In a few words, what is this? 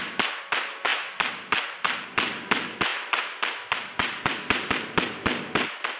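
electric spark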